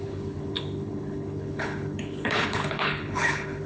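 Multimeter probe tips clicking and scraping on the conformal coating of an LED driver circuit board: one click about a second in, then a few short scratches in the second half, over a steady low electrical hum.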